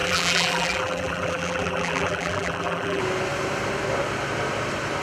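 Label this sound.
power cutter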